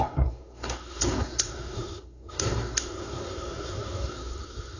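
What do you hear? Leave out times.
Clicks and knocks of a cast-iron frying pan being handled on a gas hob.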